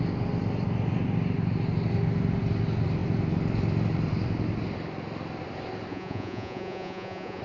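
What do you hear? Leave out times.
Gull calling.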